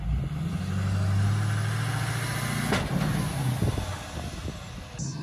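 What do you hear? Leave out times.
Pickup truck's turbo-diesel engine held at high revs under heavy load, straining to turn giant wooden wheels.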